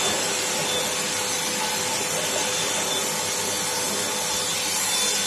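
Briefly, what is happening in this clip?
Black & Decker HVLP400 electric paint spray gun running while spraying: a steady motor whine over a hiss.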